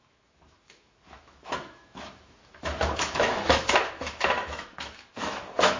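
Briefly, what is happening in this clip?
Cast-iron radiator on a steel hand truck knocking and rattling as it is wheeled and shifted, in several irregular bursts of clanks.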